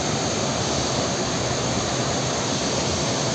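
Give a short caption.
Corbett Falls: the waterfall's water rushing and splashing down in a steady, even noise.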